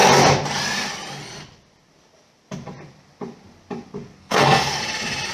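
Cordless drill-driver run twice for about a second and a half each, backing screws out of a 2x4, with a few light clicks and knocks between the runs.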